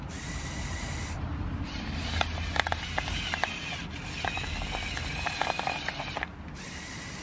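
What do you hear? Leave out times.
Electric motors of a remote-controlled Lego Technic Volvo L350F wheel loader whining in spurts, stopping and starting several times, as it drives and works its bucket through snow. Scattered clicks and crunches sit over a low rumble.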